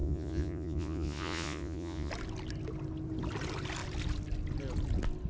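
A large fish splashing and thrashing at the water surface as it is lifted in a drop net, with wind rumbling on the microphone. A steady low hum runs underneath and stops about five seconds in.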